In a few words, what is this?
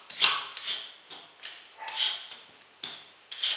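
vegetable peeler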